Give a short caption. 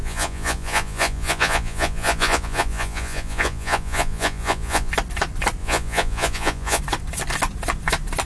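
A tarot deck being shuffled by hand.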